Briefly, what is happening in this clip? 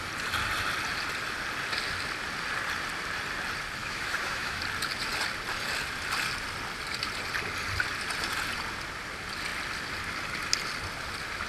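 Steady rush of river water, with a few faint knocks and splashes scattered through.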